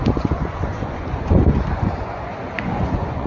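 Wind buffeting the microphone, a low rumble with one stronger gust about halfway through.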